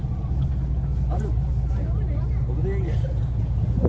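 A boat's engine running with a steady low hum, with people's voices in the background.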